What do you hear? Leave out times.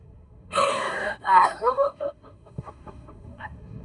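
A young woman's helpless, gasping laughter in three breathless fits, with sliding high-pitched squeaks and sharp intakes of breath between short pauses.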